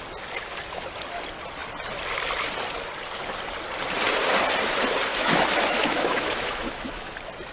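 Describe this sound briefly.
Rushing water.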